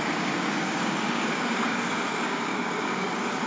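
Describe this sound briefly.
E-One Typhoon fire engine's diesel engine running as the truck drives past.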